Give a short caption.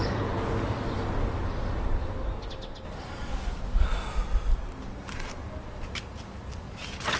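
Low background noise with a few faint clicks.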